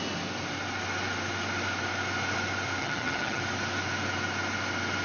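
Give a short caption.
Heavy machine tools running in a turbine repair shop: a continuous hiss with several steady whining tones.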